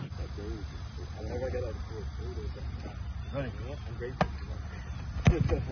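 A football kicked on a field goal attempt: one sharp thud of the kicker's foot striking the held ball, the loudest sound, about five and a half seconds in. A smaller click comes about a second before it.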